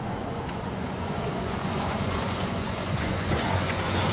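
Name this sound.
car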